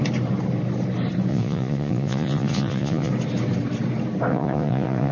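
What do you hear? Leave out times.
Small flat paintbrush scrubbing white paint onto a black canvas tote bag: faint, scratchy brush strokes on the fabric weave, over a steady low hum.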